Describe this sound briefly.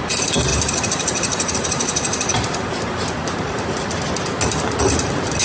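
Rice flour being rubbed by hand through a metal-mesh sieve: a scratchy, rhythmic rasp in two spells.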